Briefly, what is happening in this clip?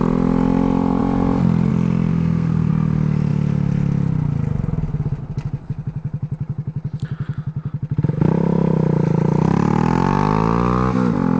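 2023 Honda Grom's 124 cc single-cylinder engine under way.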